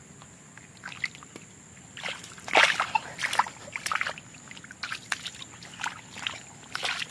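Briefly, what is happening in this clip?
Hands splashing and sloshing through shallow muddy water in irregular bursts, groping in the mud for fish by hand.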